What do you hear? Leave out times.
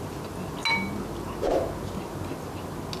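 A metal ladle clinks against ceramic bowls as soup is served.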